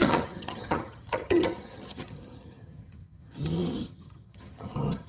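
The stock ABS module of an S197 Mustang and its bundle of steel brake hard lines clicking, knocking and rattling against each other and the chassis as they are wiggled loose by hand. There is a short hiss about three and a half seconds in and a low thump near the end.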